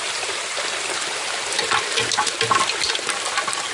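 Shallow stream water running over rocks, with a run of small splashes and sharp clicks starting about one and a half seconds in.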